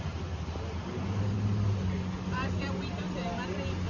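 Small boat's engine running with a steady low hum under a wash of wind and water noise. Voices talk briefly past the middle.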